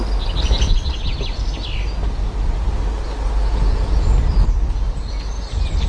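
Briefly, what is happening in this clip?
Low steady rumble of a diesel locomotive, a Class 35 Hymek, coming slowly down the line.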